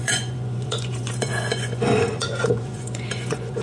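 A spatula scooping and spreading thick miso paste, with scattered light clicks and taps against a glass measuring cup and a ceramic plate; a sharp tap about a quarter second in is the loudest, with a short scrape near the middle. A low steady hum runs underneath.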